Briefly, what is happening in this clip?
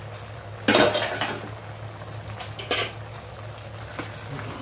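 Potato and fenugreek curry simmering under a glass lid on a low flame: a soft, steady sizzle with a few brief sharp pops.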